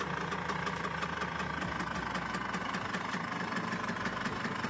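Vespa PX 200 scooter's single-cylinder two-stroke engine idling steadily on its stand, with an even, rapid beat.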